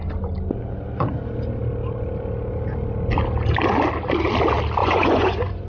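A small tarpon thrashing at the surface beside the boat as it is grabbed by the jaw, throwing water in several loud splashing bursts over about two seconds in the second half. Before that come a few faint knocks over a steady low hum.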